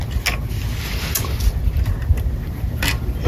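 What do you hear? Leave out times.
A few faint, sharp metallic clicks from needle-nose pliers working an electrical wire into a wrap, over a steady low rumble.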